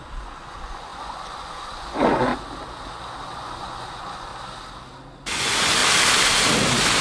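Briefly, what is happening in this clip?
Car driving through rain-soaked, flooded streets, tyres in standing water over a low engine hum.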